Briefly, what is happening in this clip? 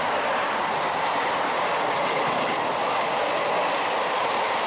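Freight train led by Takargo 6001, a Vossloh Euro 4000 diesel-electric locomotive, approaching and passing at speed.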